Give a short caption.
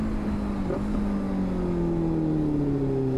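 Kawasaki Ninja ZX-6R inline-four, very loud through an aftermarket exhaust run with the dB killer removed, accelerating hard.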